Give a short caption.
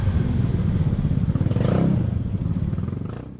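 Small motor scooter engine running while riding, picked up by a camera mounted on the rider.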